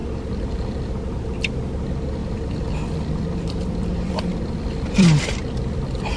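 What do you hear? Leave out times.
Steady low rumble inside a parked car's cabin.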